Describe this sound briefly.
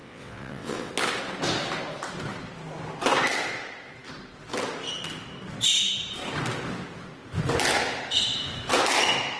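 A squash rally.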